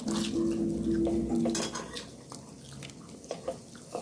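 Utensil clinking and scraping on a plate of food in short, light clicks, with a low steady hum for about a second and a half near the start.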